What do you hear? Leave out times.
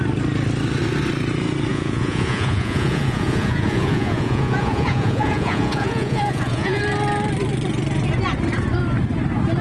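Motorcycle engines running steadily as riders pass, with people's voices talking over them.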